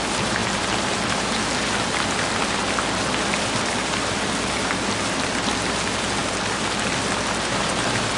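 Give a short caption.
Steady rain falling, an even hiss with scattered faint ticks.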